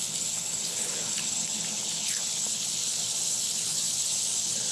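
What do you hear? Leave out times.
Crickets chirring in a steady, high-pitched trill.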